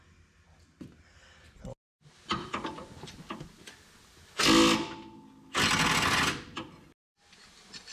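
Power wrench run in two short bursts on the motor mount bolts, the second about a second long, with clicks and clanks of tools and parts before and between.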